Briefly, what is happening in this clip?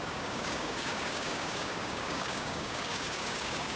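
Steady rushing of moving water, with a few short, sharp sounds scattered through it.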